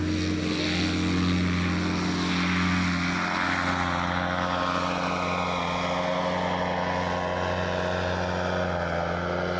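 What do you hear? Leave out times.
Paramotor engine and propeller running at takeoff power, its pitch sliding slowly lower as the aircraft climbs away.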